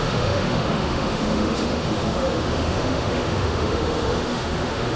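Cummins ISX inline-six diesel engine running steadily on a test stand, a constant rumble with no change in speed.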